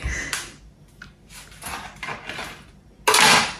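Kitchen handling noises: a few light knocks and brief rustles, then one louder sharp noise about three seconds in that starts suddenly and fades within half a second.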